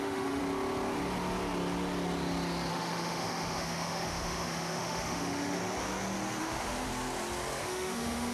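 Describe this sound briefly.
Steve Morris quad-turbo engine for the Devel Sixteen running and revving, its pitch stepping up and down.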